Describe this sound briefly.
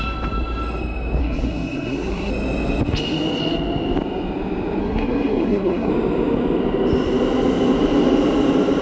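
An R160 subway train pulling out of the station.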